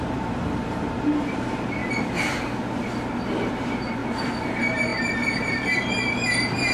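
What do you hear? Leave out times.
Train running slowly on the rails, heard from the cab.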